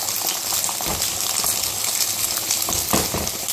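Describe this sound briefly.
Beaten egg frying in hot oil in a nonstick pan.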